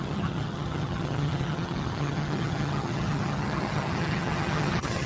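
A road vehicle's engine running steadily as a low rumble, with street traffic noise.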